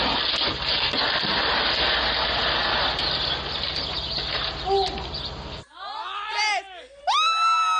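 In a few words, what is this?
water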